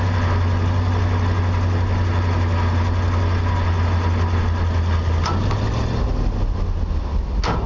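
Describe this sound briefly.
Tow truck engine running steadily.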